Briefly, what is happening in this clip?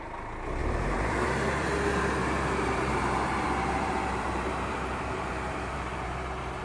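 A heavy diesel vehicle engine running with a steady low throb.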